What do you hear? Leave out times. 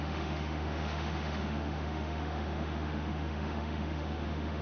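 Bobcat E26 mini excavator's diesel engine running steadily under hydraulic work as it digs with its bucket.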